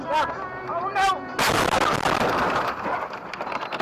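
Car crash heard from the crashing car: a sudden loud impact about one and a half seconds in, followed by about two seconds of rushing noise as the car ploughs into a roadside snowbank.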